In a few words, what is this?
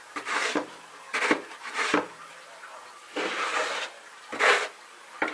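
snow shovel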